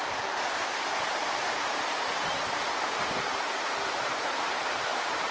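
A steady rushing noise, even throughout, with no distinct sounds standing out from it.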